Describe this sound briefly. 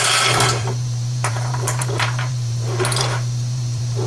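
Small plastic and aluminium parts of a motorized curtain track being handled on a wooden table.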